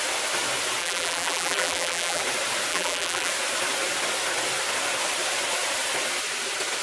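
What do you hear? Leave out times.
A forest stream running over rocks.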